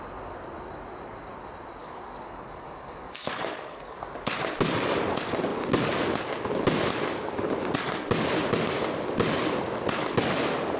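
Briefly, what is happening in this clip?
PXB202C multi-shot firework cake firing.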